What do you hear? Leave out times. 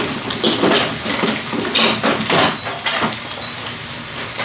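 Bacon fat sizzling steadily in a hot stainless skillet, with a series of clatters and knocks as the Instant Pot's lid is set on and locked.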